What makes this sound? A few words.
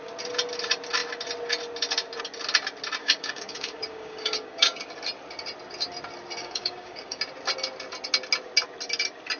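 screws and tools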